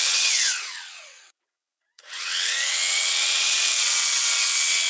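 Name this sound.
miter saw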